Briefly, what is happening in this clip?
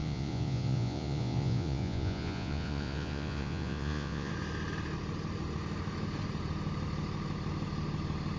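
A school bus engine runs steadily as the bus pulls up and stands at the stop.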